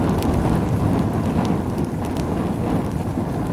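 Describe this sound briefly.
Continuous low rumble with faint scattered crackles and ticks.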